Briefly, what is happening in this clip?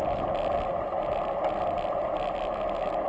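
Steady rushing wind and road noise picked up by a camera mounted on a moving bicycle, dull and even.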